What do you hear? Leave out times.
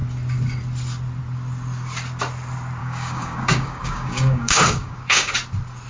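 Wooden battens being handled and knocked against the frame.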